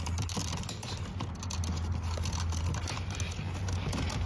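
Scattered sharp plastic clicks and taps as a power seat switch panel is pressed into the seat's side trim and its clips snap into place, over a steady low hum.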